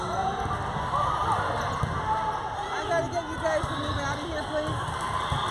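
Many voices of players and spectators echoing in a large gym, with a volleyball thumping on the hardwood floor several times.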